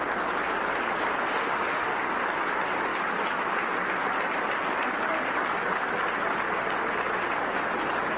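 A large audience applauding, a steady, even clatter of many hands clapping that holds at one level throughout.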